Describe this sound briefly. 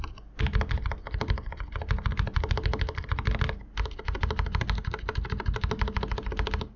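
Typing on a Leopold FC750R tenkeyless mechanical keyboard with Superlube-lubed Cherry MX Red linear switches and PBT keycaps.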